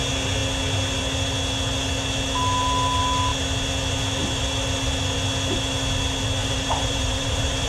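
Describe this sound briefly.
Small electric oil transfer pump running steadily, pumping gear oil into a Nissan's rear differential.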